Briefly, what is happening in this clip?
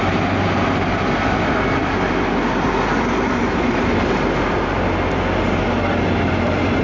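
A DB class 218 diesel-hydraulic locomotive running in with a train of double-deck coaches: engine running steadily.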